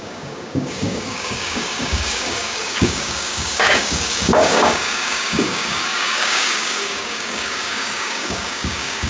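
Crepe batter sizzling as it hits a very hot frying pan at about 200 degrees and spreads as the pan is tilted. The hiss comes up about half a second in and holds, with a few sharp knocks about three and a half and four and a half seconds in.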